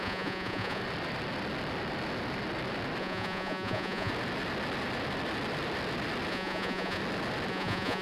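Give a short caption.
Radio-controlled DC-6B scale model's four motors and propellers running steadily in flight, mixed with rushing airflow, heard from a camera mounted on the model; a loud, unchanging drone with a thin steady whine above it.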